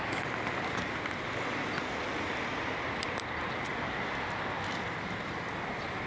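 Steady outdoor background noise, an even hiss with a faint high hum running through it. Two sharp clicks come close together a little over two and a half seconds in.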